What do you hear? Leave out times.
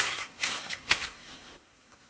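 A paper towel rustling and crinkling as it is pressed and patted over crisp deep-fried spaghetti sticks to blot off the oil, in a run of scratchy bursts.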